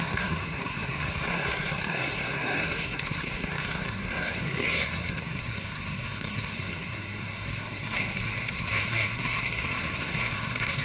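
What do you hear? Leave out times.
Quad bike (ATV) engine running steadily while riding over a rough, muddy dirt track, heard from a camera mounted on the quad.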